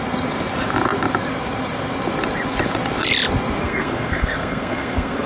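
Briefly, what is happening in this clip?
Small songbirds calling: thin, short arched chirps scattered through.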